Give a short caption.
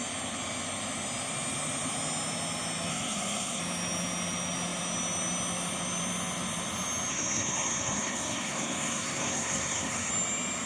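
Bell 206B-3 JetRanger III helicopters' Allison 250 turboshaft engines running on the ground at start-up, rotors turning slowly. A steady loud rush with a high turbine whine that climbs slowly in pitch as the engines spool up.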